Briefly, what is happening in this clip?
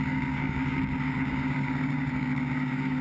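Tricopter's three electric motors and propellers whining steadily, heard from the onboard camera.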